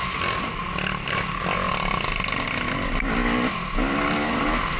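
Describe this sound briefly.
Dirt bike engine revving up and down under riding.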